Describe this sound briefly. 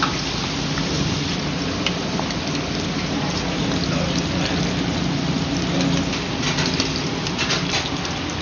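Panko-breaded shrimp deep-frying in a commercial fryer: the hot oil sizzles steadily with scattered sharp pops and crackles, over a low steady hum.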